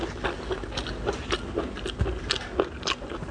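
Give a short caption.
Close-miked eating of a marinated whole prawn: biting and crunching through the shell and chewing, with a steady run of small wet crackles and clicks.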